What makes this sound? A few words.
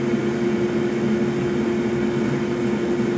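fan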